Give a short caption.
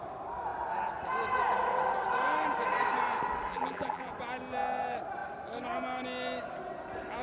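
Futsal in play on an indoor court: the ball is kicked and bounces on the hard floor, and players and spectators call out in an echoing sports hall.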